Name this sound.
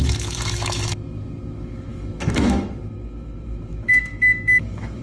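water dispenser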